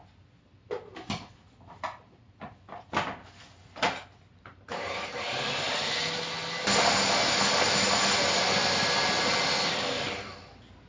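Countertop food processor motor running as it blends banana puto batter: it starts about five seconds in, steps up to a louder, higher speed about two seconds later, and winds down near the end. Before it, a few light knocks and clicks of the machine being handled.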